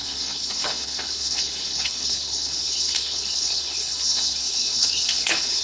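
Steady high-pitched chorus of insects, with a few faint clicks and one sharp click about five seconds in.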